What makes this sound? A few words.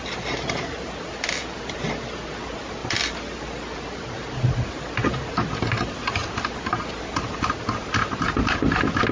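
plastic parts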